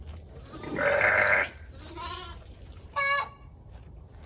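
A young lamb bleating while held up for banding at docking and castration: one loud, rough bleat about a second in, then two shorter, fainter calls.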